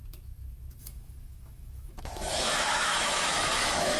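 Television static: a loud, steady hiss of white noise that switches on suddenly about two seconds in.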